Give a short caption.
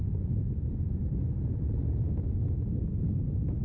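Honda CRF1100L Africa Twin's parallel-twin engine running at steady cruising speed under a steady low roar of wind on the microphone.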